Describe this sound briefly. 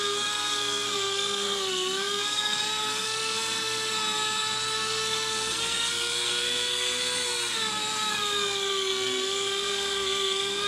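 Handheld rotary tool running at high speed, a steady high whine with its bit on the rusted iron of a relic Civil War carbine, knocking off the loose rust flakes. The pitch wavers and dips several times as the bit works the metal.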